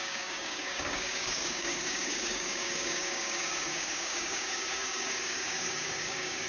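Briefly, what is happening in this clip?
iRobot Roomba 761 robot vacuum running: a steady whir and hiss from its motor and brushes.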